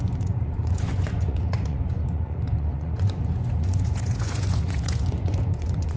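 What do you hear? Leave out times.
Thin plastic bags and a paper bakery bag crinkling in short bursts as bread and groceries are handled, over a steady low hum.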